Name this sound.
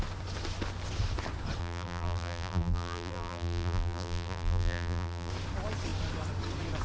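footsteps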